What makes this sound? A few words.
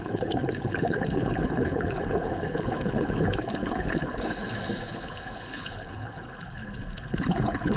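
diver breathing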